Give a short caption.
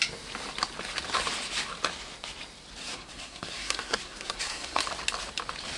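A very quiet room with faint, scattered small clicks and rustles of handling.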